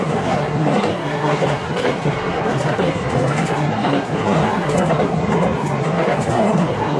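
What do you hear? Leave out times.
701 series electric train running along the line, heard from inside its rear cab: a steady running hum with wheels clicking irregularly over the rail joints.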